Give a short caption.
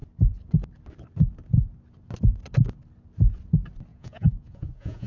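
Rubber exhaust hose being wrenched and tugged off its fitting by hand.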